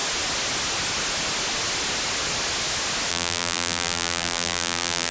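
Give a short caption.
Loud, steady static hiss, an even white-noise rush with no tone or rhythm in it.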